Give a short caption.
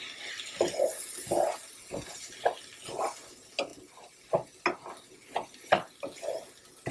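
Wooden spatula stirring basmati rice in a nonstick pan of melted butter and spices, the rice toasting.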